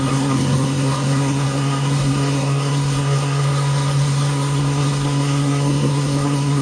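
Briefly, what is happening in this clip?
CNC lathe turning the steel shank of a 16 mm BAP300R milling cutter: a steady mechanical hum from the spindle and the cut, holding one pitch.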